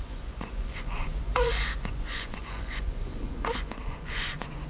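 Young baby's quiet vocal sounds: a short high coo about one and a half seconds in and another about two seconds later, among soft breathy noises.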